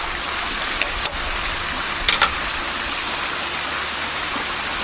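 Corn fritters frying in shallow oil in a pan: a steady sizzle, with a few sharp clicks about one and two and a half seconds in.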